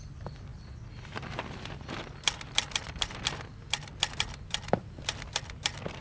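Manual typewriter being typed on: irregular key strikes, sparse at first, then a quick run of clacks from about two seconds in.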